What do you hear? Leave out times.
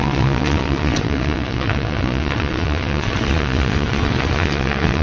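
Heavy rain pouring down in a storm, with wind buffeting the microphone.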